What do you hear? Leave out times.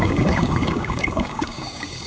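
Scuba diver breathing through a regulator underwater.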